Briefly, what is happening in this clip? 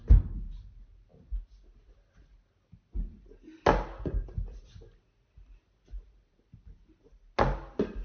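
Knocks and thunks of a foam Nerf ball thrown at an over-the-door mini hoop, striking the backboard, rim and wooden door and bouncing.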